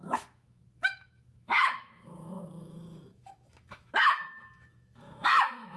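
Small terrier-type dogs barking and growling as one harasses the other: about five short, sharp barks, the last three loudest, with low growling in between.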